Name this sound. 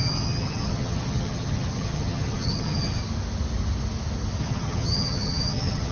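bird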